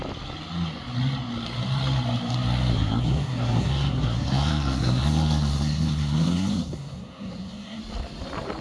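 Engine of a lifted 4x4 SUV working hard under load as it climbs a steep rocky slope, the revs rising and falling unevenly, then easing off about six and a half seconds in.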